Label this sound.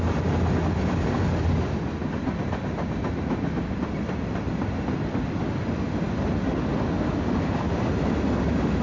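freight train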